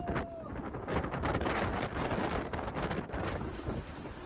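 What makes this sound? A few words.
wind noise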